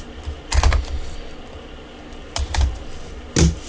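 Gloved hands handling a cardboard trading-card box: a few knocks and taps as it is gripped and turned, with a cluster about half a second in and the sharpest click just before the end.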